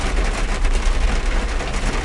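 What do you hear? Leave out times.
Heavy rain drumming on a car's roof and windshield, heard from inside the cabin over a steady low rumble.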